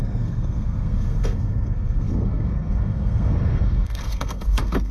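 Volkswagen car's engine running, heard from inside the cabin as a steady low rumble. About a second before the end comes a quick run of sharp clicks.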